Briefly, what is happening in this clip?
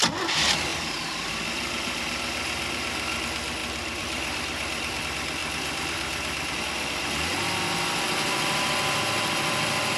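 Freshly built 350 cubic-inch Chevy small-block V8 marine inboard engine running on its first start.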